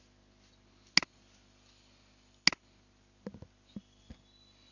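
Computer mouse button clicks: two sharp clicks about a second and a half apart, then a few softer clicks near the end.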